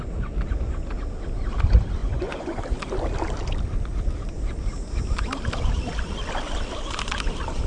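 Shallow water lapping and splashing, with scattered small clicks and a low wind rumble on the microphone.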